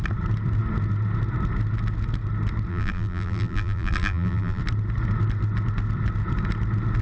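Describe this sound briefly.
Wind rushing over a handlebar-mounted camera's microphone on a road bike riding at speed, a loud, steady low rumble mixed with tyre and road noise.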